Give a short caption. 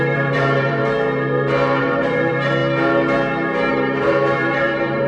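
Simulated full peal of four church bells tuned to A-flat, B-flat, D-flat and F, built from composed bell tones to recreate the cast steel bells cast by Schilling & Lattermann in 1922. The bells ring together in a continuous run of overlapping strikes, with a steady hum beneath.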